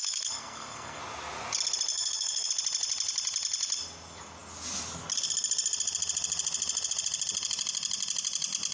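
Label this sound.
woodpecker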